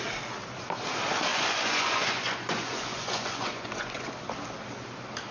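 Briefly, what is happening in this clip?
Concrete weights being set down on a stack of wooden boards pressing mullet roe.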